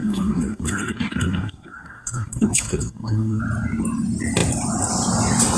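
Close-up eating sounds: chewing and mouth noises mixed with small clicks and scrapes of a plastic fork picking food from a takeout container.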